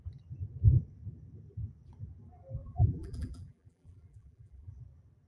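Scattered clicks and low thuds of a computer keyboard and mouse being worked, loudest about half a second in and again about two and a half seconds in.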